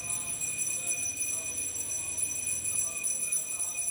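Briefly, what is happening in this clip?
A hand bell rung continuously, its high ringing tones held steady throughout, with voices underneath.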